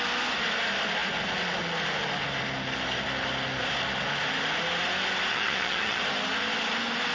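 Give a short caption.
Outlaw stock car engine racing laps, heard from a camera mounted on the car.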